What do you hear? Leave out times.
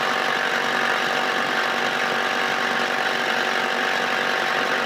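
A motor running steadily, with a constant whine of several fixed pitches over a noisy mechanical drone.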